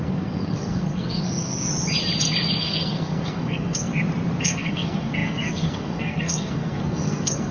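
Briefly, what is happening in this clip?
Birdsong.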